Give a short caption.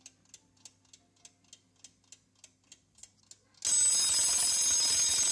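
Smiths English Clock Systems interval timer.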